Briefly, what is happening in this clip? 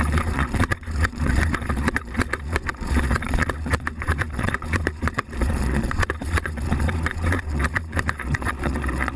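Microlight trike engine running steadily with a low drone, heard through constant wind buffeting on the microphone.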